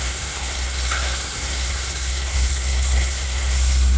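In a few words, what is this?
water tap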